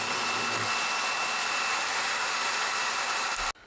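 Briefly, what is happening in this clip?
Milling spindle motor running a gear cutter through a gear blank on a lathe, cutting a tooth of a 68-tooth gear: a steady high whine over machining noise.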